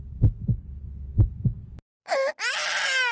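Low rumble with irregular heavy thumps, about two a second, like a microphone being handled or bumped. It cuts off suddenly past the middle. Then a person gives a long high-pitched yell that falls in pitch.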